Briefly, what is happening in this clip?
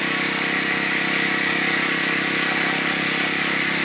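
A small engine running steadily.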